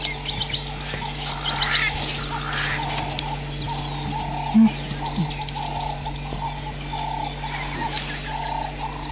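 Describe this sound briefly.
Outdoor wildlife ambience.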